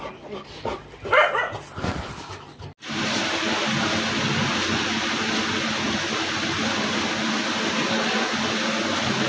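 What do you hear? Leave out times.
Saint Bernard puppies whimpering and yipping in short cries.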